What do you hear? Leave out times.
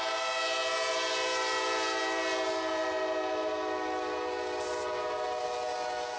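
Horn of a CSX EMD SD70MAC locomotive leading a freight train.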